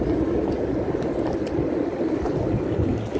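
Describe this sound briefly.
Shallow sea surf washing over a rocky reef flat, with wind on the microphone.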